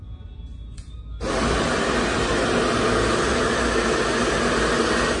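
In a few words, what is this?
hair dryer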